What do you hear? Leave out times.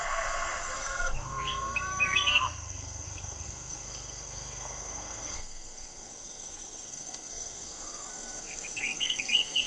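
Rural outdoor ambience.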